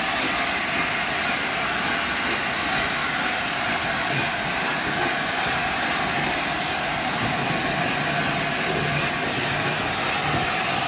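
Steam-hauled train rolling slowly past along the platform, ending with the A4 Pacific steam locomotive 60009 Union of South Africa and its tender going by; a steady, even running noise.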